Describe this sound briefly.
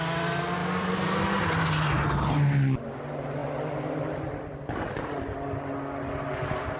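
Rally cars passing one after another at full speed, engines revving hard through the gears, pitch climbing as each car approaches and dropping as it goes by. Each pass cuts off abruptly into the next.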